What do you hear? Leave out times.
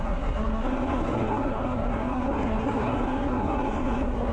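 Portable gasoline-engine hydraulic power unit for a Jaws of Life rescue tool running loud and steady.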